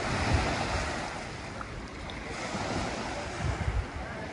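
Small waves washing onto a sandy beach in a steady hiss, with wind buffeting the microphone in low rumbles about half a second in and again near the end.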